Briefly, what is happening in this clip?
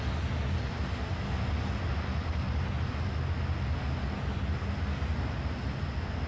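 Intermodal freight train rolling by, a steady low rumble that holds through the whole stretch, with a faint intermittent high tone above it.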